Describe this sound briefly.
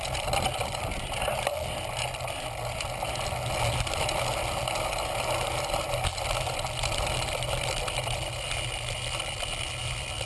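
Steady rumble and rattle of a cyclocross bike riding over bumpy grass, picked up through a GoPro Hero mounted on the handlebars.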